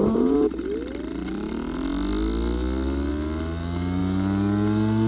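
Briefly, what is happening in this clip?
Hard drive with a physically damaged disk assembly powering up.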